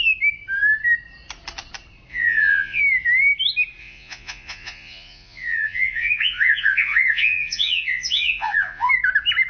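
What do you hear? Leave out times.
White-rumped shama singing a long, varied run of quick whistled phrases that sweep up and down, mixed with sharp clicks, broken by a few short pauses.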